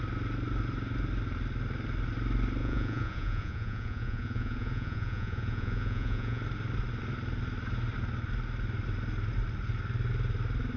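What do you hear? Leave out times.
An ATV engine running as the quad rides a rough, muddy trail, heard from on board.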